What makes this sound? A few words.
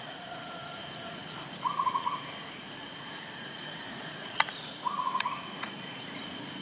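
dove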